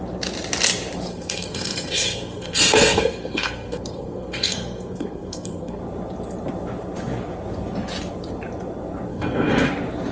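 Boiled crawfish being eaten by hand: shells cracking and peeling, with wet sucking and squishing from the heads, and one louder sharp crack about two and a half seconds in. Shells rustle near the end as a hand reaches into the pile.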